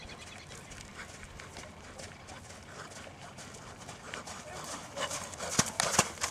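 Horse's hooves striking sand arena footing at a trot, faint at first and much louder about four and a half seconds in, a quick run of sharp thuds.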